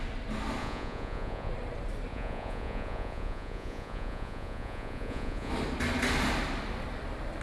Taoyuan International Airport, Taiwan - At the airport hall
At the airport hall